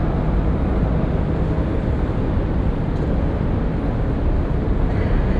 Kálvin tér, Budapest, Hungary - (149) Kálvin tér metro station
Binaural recording of Kálvin tér metro station
recorded with Soundman OKM + Sony D100
sound posted by Katarzyna Trzeciak
Közép-Magyarország, Magyarország, 11 June, ~14:00